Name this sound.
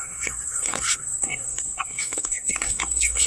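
chicken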